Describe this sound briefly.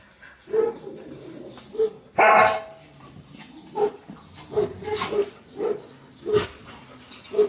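Several dogs barking.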